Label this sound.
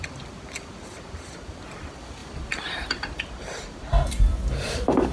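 fork on bowl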